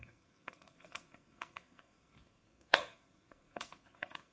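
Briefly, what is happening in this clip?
Hard plastic battery-pack case clicking and cracking as it is squeezed in tongue-and-groove pliers, the glued seam breaking open.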